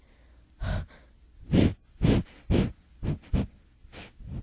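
Breathing effect for a clay T-Rex: about eight short, breathy huffs with no clear pitch, some coming in quick pairs.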